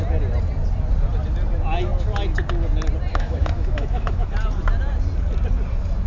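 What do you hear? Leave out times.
Chatter of many people talking at once, scattered voices and snatches of speech, over a steady low rumble.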